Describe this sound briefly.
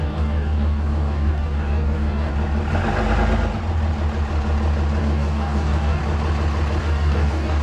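Dodge Ram 3500 dually's Cummins diesel engine running steadily.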